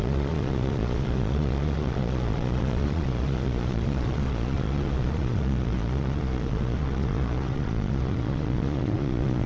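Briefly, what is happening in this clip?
BMW M6 F12's 4.4-litre V8 with Akrapovic exhaust, heard from inside the car at high Autobahn speed under loud, steady wind and road roar.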